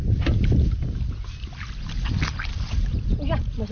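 Footsteps sloshing through shallow, muddy paddy water, with wind rumbling on the microphone.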